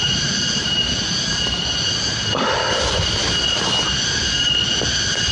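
Steady, high-pitched insect chorus of buzzing and shrilling that holds an even tone throughout. A brief rustling burst comes about halfway through, and two faint ticks follow near the end.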